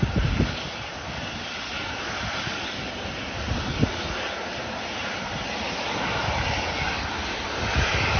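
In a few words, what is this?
jet engine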